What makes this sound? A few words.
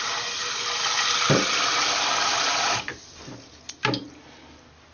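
water tap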